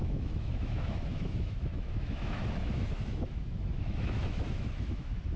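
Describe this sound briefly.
Wind buffeting the microphone with a heavy, steady rumble, over the rush and hiss of water breaking along the hull of a sailboat beating to windward.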